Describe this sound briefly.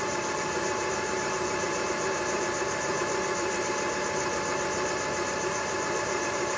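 Milling machine running steadily with a boring head taking the final cut in a valve-seat insert recess in a cast-iron A-series cylinder head. The steady hum carries several whining tones.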